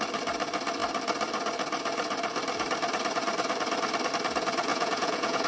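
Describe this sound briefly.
Electric sewing machine stitching lace, with a fast even rattle of the needle.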